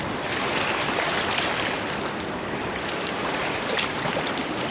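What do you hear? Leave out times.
Steady rush of the flooded Androscoggin River's fast-moving high water along the bank.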